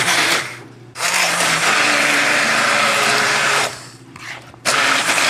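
Handheld immersion blender motor running as it purées thick broccoli pesto toward a fine paste. It is switched off twice for a moment, about half a second in and around three and a half seconds in, then starts again each time.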